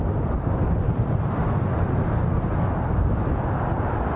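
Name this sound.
vehicle noise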